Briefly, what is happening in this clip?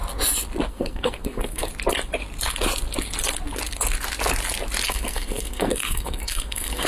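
Close-miked biting and chewing of a crunchy, golden-crusted fried food, with dense, irregular crunches and crackles throughout.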